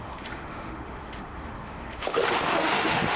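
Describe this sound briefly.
A grass carp thrashing in a water-filled floating unhooking mat.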